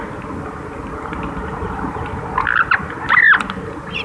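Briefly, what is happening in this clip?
Rose-ringed parakeets giving short, sharp calls in scattered bursts.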